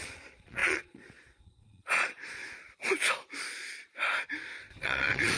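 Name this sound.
breathing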